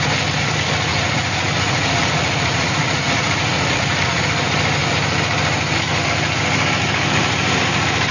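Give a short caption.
Large band sawmill running steadily as it saws a teak log into slabs, a constant low mechanical hum with noise of the blade over it.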